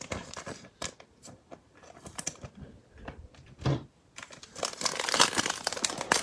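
A few light clicks and taps of cards and packs being handled, then from about four and a half seconds in the foil wrapper of a 2021 Mosaic football card pack crinkling and tearing as it is ripped open.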